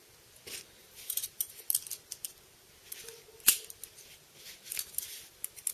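Small steel parts of a Spyderco Gayle Bradley folding knife (liner, lock and tightly fitted spacers) clicking and scraping against each other as they are worked apart by hand, with one sharp metal click about three and a half seconds in.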